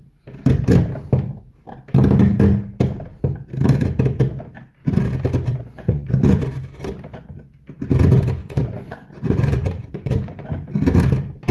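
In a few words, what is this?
carving gouge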